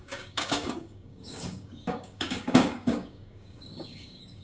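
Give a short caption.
Kitchen utensils clinking and knocking against steel containers.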